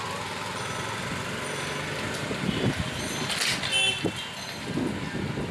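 Street ambience heard from a moving cycle rickshaw: a steady low traffic rumble with small knocks and rattles. A sharp click comes about three seconds in, followed at once by a brief high metallic ring.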